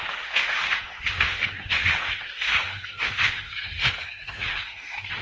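Footsteps splashing and sloshing through shallow standing water on waterlogged grass, a splash about every half second.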